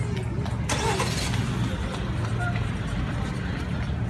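A small SUV driving past at low speed, its engine and tyres making a steady low hum, with a brief hiss about a second in.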